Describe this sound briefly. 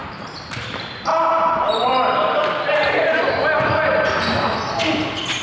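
Basketball being dribbled and bouncing on a gym floor during play, with repeated short impacts, under indistinct shouting and talk from the players that echoes around the gymnasium.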